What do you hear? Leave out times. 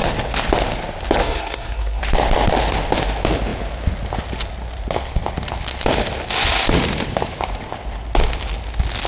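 Fireworks and firecrackers going off all around, with sharp bangs and pops at irregular intervals.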